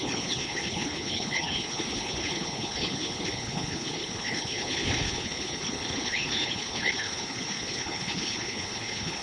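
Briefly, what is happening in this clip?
Daytime bush ambience: a steady high-pitched insect drone throughout, with many short bird chirps and calls scattered across it.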